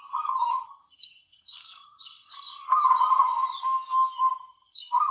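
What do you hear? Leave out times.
Zebra doves cooing.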